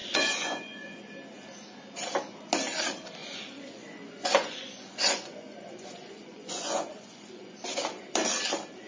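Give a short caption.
Flat steel spatula scraping and knocking against a metal kadai while mixing coarse-ground gram flour with ghee in the unlit pan.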